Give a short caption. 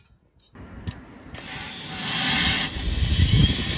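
Sledgehammer striking a steel truck wheel rim and tyre bead, ringing metallic clangs at irregular intervals.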